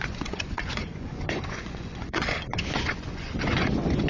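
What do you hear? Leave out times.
Ice skate blades scraping over natural lake ice with many sharp clicks and cracks while skating fast.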